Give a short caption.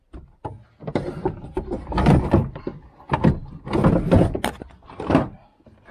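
Tools and plastic cases being shoved and fitted into a wooden crate by hand: repeated knocks, thumps and scraping as things bump against the crate's boards and each other.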